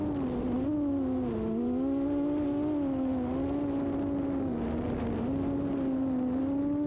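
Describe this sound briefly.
FPV quadcopter's motors whining, the pitch rising and falling with throttle.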